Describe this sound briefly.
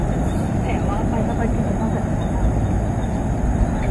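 Steady low rumble of outdoor city ambience, distant road traffic, with faint background voices.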